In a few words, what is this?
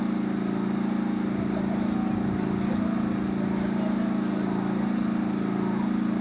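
vehicle engine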